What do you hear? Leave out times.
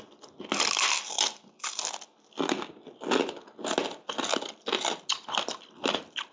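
Crunchy chewing of chicharon, crispy fried pork rinds.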